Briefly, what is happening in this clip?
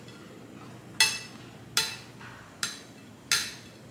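Metal frosting spatula clinking against dishware while frosting is spread on a cake.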